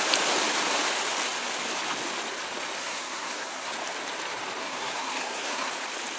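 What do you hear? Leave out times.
Steady rushing noise of wind and water at the harbour's edge, with no clear engine tone.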